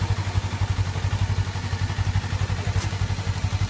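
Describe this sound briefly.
Honda CBR250RR's 250 cc parallel-twin engine idling steadily.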